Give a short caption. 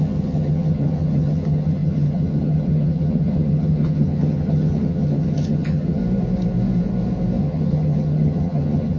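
Wengernalpbahn electric rack-railway train running, heard from inside the carriage: a steady hum from its drive over a low rumble.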